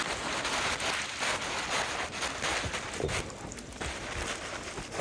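Dyneema tarp fabric rustling and crinkling in irregular bursts as it is handled and pulled down off the hammock ridgeline, with a sharp thump near the end.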